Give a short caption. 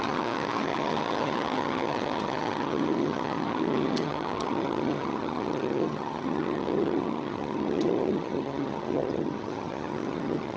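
Wind and road noise from a bicycle ride along a roadside bike lane: a steady, swelling rush on the camera's microphone, with car traffic on the road alongside and a few faint clicks.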